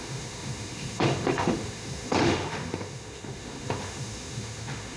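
A few clicks about a second in, then one loud knock a little past two seconds, as the filter of a Chevrolet 4L60-E automatic transmission is pulled off the valve body and handled.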